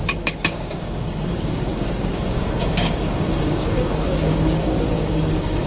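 Steady low background rumble of a street-food stall, with three quick metal clicks in the first second and another near three seconds: a steel spatula tapping and scraping on the flat dosa griddle as the filling is spread.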